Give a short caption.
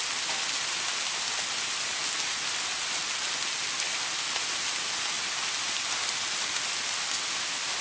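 Steady rain: an even hiss with a faint patter of drops that does not change.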